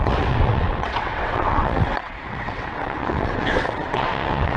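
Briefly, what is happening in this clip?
Ice hockey skates scraping and gliding on rink ice, heard as a steady rush of noise from a player's own camera.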